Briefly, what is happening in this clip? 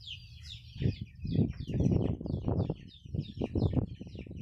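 Chickens clucking.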